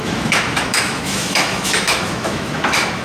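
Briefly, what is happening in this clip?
Air hockey rally on a Dynamo Fire Storm table: about eight sharp plastic clacks at uneven spacing as the puck is struck by the mallets and bounces off the table's rails.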